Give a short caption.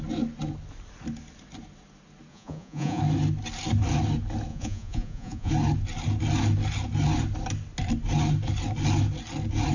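Round and flat files of a PFERD CS-X chainsaw file guide rasping across the cutters and depth gauges of a vise-clamped saw chain in repeated strokes, sharpening cutter and depth gauge together.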